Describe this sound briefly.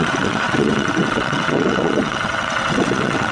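Two-wheel walking tractor's single-cylinder diesel engine running hard and chugging.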